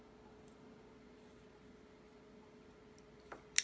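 Chris Reeve Sebenza 21 folding knife being handled over a faint steady hum, with a small click and then a sharp click near the end as the blade swings open toward its lockup.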